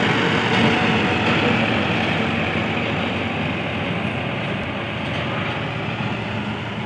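Tractor towing a feed mixer wagon, its engine running as a steady hum that slowly fades as it drives away.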